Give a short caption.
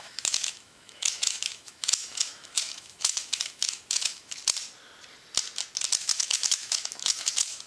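A QiYi Thunderclap v1 3x3 speed cube being turned one-handed at speed.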